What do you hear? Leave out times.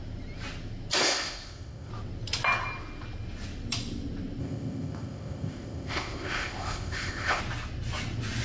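Scattered sharp metallic clicks and clanks from hand work on an open engine.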